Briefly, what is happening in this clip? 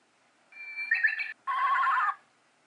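A talking ball pet toy playing recorded animal calls through its small speaker.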